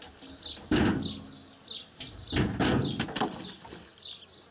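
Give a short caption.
Birch poles thrown down from a truck bed landing on a heap with wooden thuds and clatters, a handful of times.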